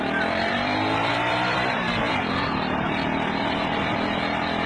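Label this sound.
engine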